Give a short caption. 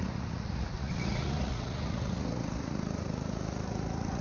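A go-kart's small engine heard from on board, running hard with its pitch rising and falling as the kart speeds up on the straights and slows for the corners.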